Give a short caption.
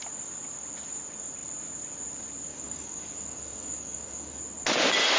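Steady high buzz of insects.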